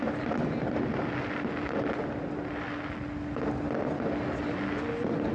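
Aerial fireworks going off: irregular bangs and crackles of bursting shells, several close together, over a steady tone that runs underneath.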